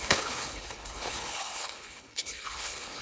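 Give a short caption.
Dry palm-frond broom and dead leaves rustling as the broom is lifted and dragged over leaf litter, with scuffing steps in the leaves.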